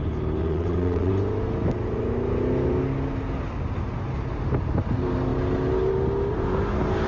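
Ferrari engine heard from inside the cabin, accelerating hard: the revs climb, drop back about three seconds in, then climb again near the end.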